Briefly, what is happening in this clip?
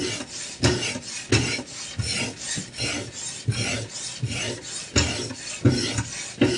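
Sharpening stone on the guide rod of a Sytools K09 knife sharpener stroked back and forth along a clamped knife blade.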